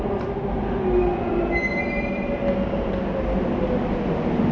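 Madrid Metro train running into the underground station: a steady rumble of the cars with a whine that slowly falls in pitch as it slows. A brief high metallic squeal about two seconds in.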